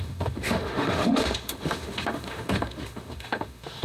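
Hands working plastic trim and wiring in a car's wheel well: a run of irregular clicks and knocks with rustling.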